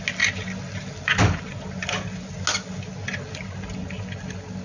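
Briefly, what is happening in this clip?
Eggs cracked against a non-stick frying pan and dropped onto hot onion-tomato masala: several sharp shell taps and clicks.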